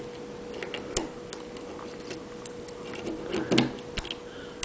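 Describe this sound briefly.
Irregular light metallic clicks and ticks of a hook pick probing and setting the wafers inside a cheap wafer padlock during single-pin picking.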